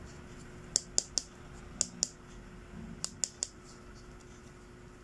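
Sharp clicks of small hard plastic doll accessories (a comb, hairbrush and hand mirror) being handled and tapped together: eight clicks in three quick groups of three, two and three.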